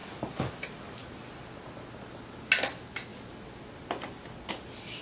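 Clicks and knocks of a Philips Marathon vacuum cleaner's plastic hose handle and metal extension tube being handled and pushed together, with the vacuum switched off. The loudest is a sharp double click about two and a half seconds in, with a rustle at the start and a few lighter single clicks around it.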